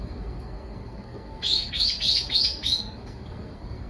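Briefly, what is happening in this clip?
A bird chirping repeatedly: short high single chirps and quick runs of five or six notes, coming in several bouts.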